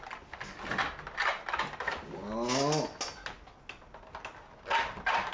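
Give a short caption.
A carbon-fibre rod being pushed and worked through 3D-printed plastic wing sections: a run of irregular clicks, taps and scrapes of rod and plastic parts.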